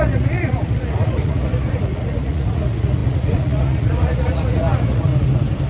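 A steady low vehicle engine rumble, with people talking indistinctly over it near the start and again in the second half.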